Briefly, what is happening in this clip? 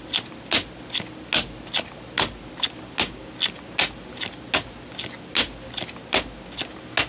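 2023 Panini Mosaic football trading cards being flipped through one at a time from a stack in the hand.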